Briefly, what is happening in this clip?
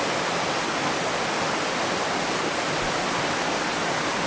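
Steady, even rushing noise with no distinct events, of the kind flowing water or wind in foliage gives.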